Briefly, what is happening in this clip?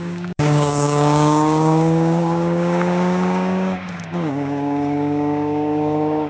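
Renault Clio rally car's engine revving hard under acceleration.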